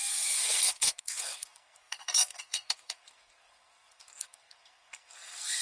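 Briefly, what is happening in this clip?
Steel pipes knocking and clinking as they are handled, over a steady hiss.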